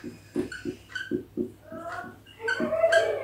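Marker pen writing on a whiteboard: a run of quick faint strokes with short squeaks, and a longer wavering squeak in the last second or so.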